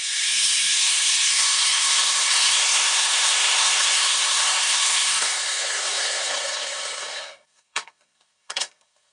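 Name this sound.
jigsaw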